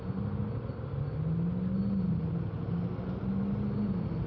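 Hyosung GT650R's V-twin engine running while riding, its pitch rising and falling slightly with the throttle, over a steady wash of wind and road noise.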